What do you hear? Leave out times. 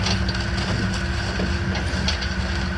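John Deere compact excavator's engine running steadily while its bucket and thumb crush and tear apart a mobile home's wooden framing and siding, with repeated sharp cracking and splintering of wood.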